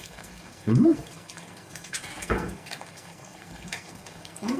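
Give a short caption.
Eggs frying in a pan of clarified butter: a steady sizzle with frequent small crackles and spits.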